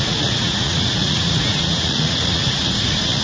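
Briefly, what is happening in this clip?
Steady high-pitched insect drone in the trees, one unbroken tone over a low, even rumble.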